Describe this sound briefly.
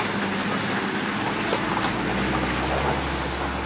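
Minibus and bus engines running at low speed as they drive through a flooded, muddy road, over a steady wash of water and traffic noise.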